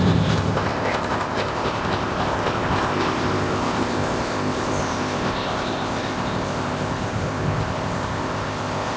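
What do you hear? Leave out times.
Steady expressway traffic noise: cars and trucks passing on the highway below, with a low engine hum throughout.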